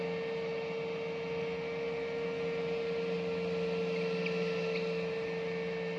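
Steady electrical hum with a hiss, carried by one strong steady tone, from a home-made egg incubator with a heat bulb. About two-thirds of the way through come two short high peeps, half a second apart.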